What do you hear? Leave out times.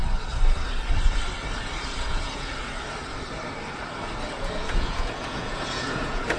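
A train running on rails: a steady rumble and rattle.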